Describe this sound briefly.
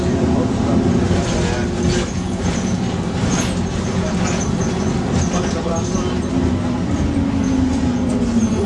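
Volvo B6 LE single-deck bus heard from inside the passenger saloon while on the move: the six-cylinder diesel engine and drivetrain running under way.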